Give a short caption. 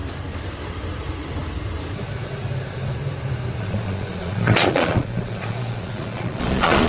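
Knocks and clatters of a wooden ramp board and a rusty old Jawa motorcycle being unloaded from the back of a van onto a metal grate.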